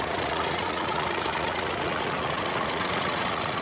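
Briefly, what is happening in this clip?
Class 37 diesel locomotives, English Electric V12 engines, hauling a test train past, with engine and wheel-on-rail noise. The sound holds steady.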